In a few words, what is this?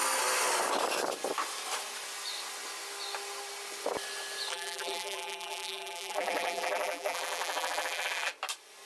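drill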